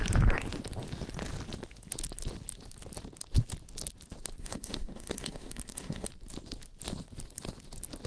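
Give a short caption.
Rubber-gloved hands rubbing and squeezing the silicone ears of a binaural microphone, heard up close as a dense, continuous run of small scratches and clicks.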